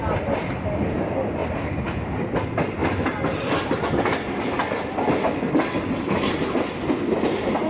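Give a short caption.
Passenger coaches of the Tezgam Express rolling slowly over jointed track, heard from aboard. A steady rumble runs under repeated clacks of wheels over rail joints.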